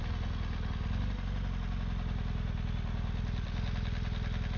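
BMW adventure motorcycle's engine running at a steady, even note as the bike is ridden slowly along a dirt track.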